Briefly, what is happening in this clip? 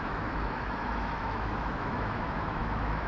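City street traffic.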